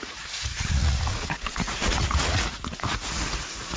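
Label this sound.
air hiss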